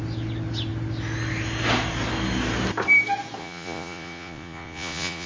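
A steady low hum from a running motor or electrical appliance. It drops to a quieter level about two and a half seconds in.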